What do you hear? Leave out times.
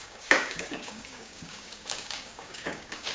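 Newborn puppies suckling at their mother: faint, irregular smacking and clicking, with a few sharper clicks.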